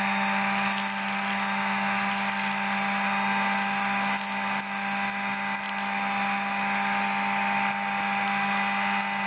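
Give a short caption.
Homemade paint-bucket vacuum cleaner running steadily, its motor humming with air rushing through the corrugated suction hose as the nozzle is worked over floor debris.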